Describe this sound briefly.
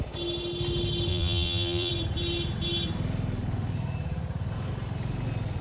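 Road traffic and motor-vehicle engine noise while riding, with a vehicle horn honking.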